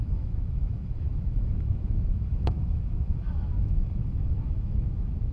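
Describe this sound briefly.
Steady wind buffeting the microphone.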